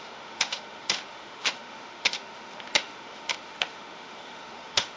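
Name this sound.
hoe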